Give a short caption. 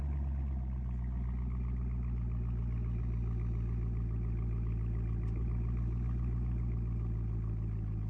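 Chevrolet C7 Corvette Stingray Z51's 6.2-litre LT1 V8 at fast idle just after a cold start, through a Borla aftermarket exhaust.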